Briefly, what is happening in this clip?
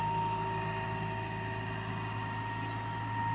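Caterpillar 312B tracked excavator's diesel engine running steadily with a constant whine on top while the machine crawls onto a boat.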